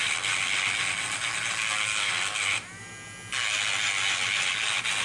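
Battery-powered electric nail file buzzing as its sanding bit buffs a fingernail, a gritty hiss over a low motor hum. The sanding breaks off briefly about three seconds in, then resumes and stops with a sharp click near the end.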